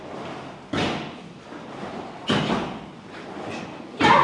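Three sharp snaps about a second and a half apart, echoing in a large hall, from young karateka's gis as they throw front kicks (mae geri jodan).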